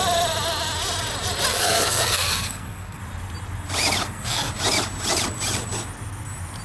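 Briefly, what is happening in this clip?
RC4WD Bully 2 rock crawler's twin 35-turn brushed motors whining through the gears as it climbs rocks. Two longer bursts rise and fall in pitch with the throttle.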